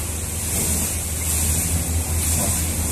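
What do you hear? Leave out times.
High-pressure water jet from a pressure washer hissing steadily as it blasts a truck tyre and wheel.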